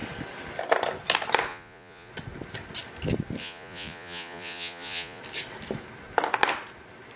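Snap ring pliers and a small metal refrigeration-compressor valve fitting clinking and clattering on a wooden workbench as they are handled: a run of light metallic clicks, with louder clanks about a half, one and six seconds in.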